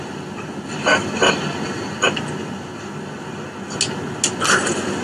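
A cat's claws scratching and tapping on wooden ceiling joists as it climbs up from the top of a door: a handful of faint, short scrapes and taps, spread out with quiet between them.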